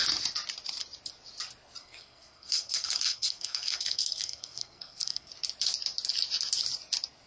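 Trading cards and a booster-pack wrapper being handled: runs of crisp crinkling and clicking, in three bursts, at the start, in the middle and near the end.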